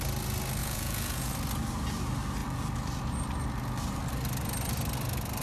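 Light aircraft's piston engine and propeller running steadily, a low, even drone heard from inside the cockpit.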